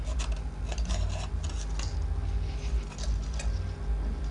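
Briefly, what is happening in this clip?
A metal pick scraping along the edge of a phone's front frame in quick, repeated rasping strokes, with short breaks between runs.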